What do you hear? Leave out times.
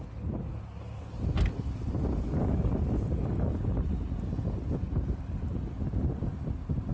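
Porsche 911 Carrera 4S (991.1) 3.8-litre flat-six idling steadily, heard from inside the cabin.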